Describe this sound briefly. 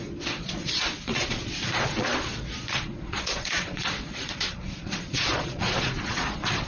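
Stiff gold and pink decorative paper crinkling and rustling as two sheets are folded and pinched together by hand, with many short, irregular crackles.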